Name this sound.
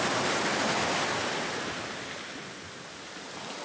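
ocean waves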